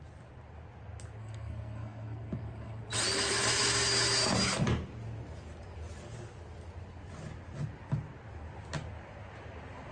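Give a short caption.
Cordless drill with a 3/4-inch bit boring holes through a plastic 5-gallon bucket.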